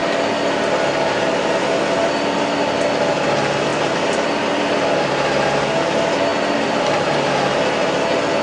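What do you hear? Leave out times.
2021 Kubota MZ755 tractor's diesel engine running steadily, heard from inside the closed cab while the tractor drives through tall grass, with scattered light ticks and crackles over the engine note.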